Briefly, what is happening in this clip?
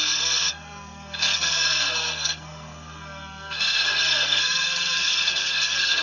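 An electric etching tool buzzing as its tip engraves a VIN into the painted steel shell of a catalytic converter.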